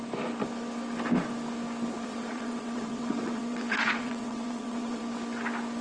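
Steady electrical hum, with a few short knocks and clicks over it, the loudest about a second in and another near the middle.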